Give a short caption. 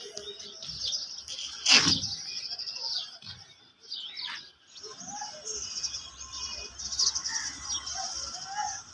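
Small birds chirping and twittering in short, scattered calls and trills, over a faint outdoor background hiss.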